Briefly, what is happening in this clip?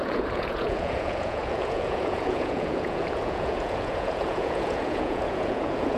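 River current rushing steadily.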